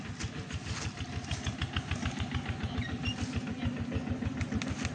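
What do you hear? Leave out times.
A mass of honey bees buzzing on a comb.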